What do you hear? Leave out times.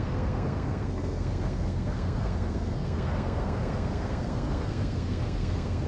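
Motorcycle engine running steadily at cruising speed, a constant low drone mixed with wind rushing over the microphone.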